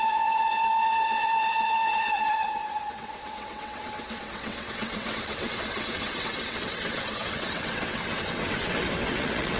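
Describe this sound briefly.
Steam locomotive whistle.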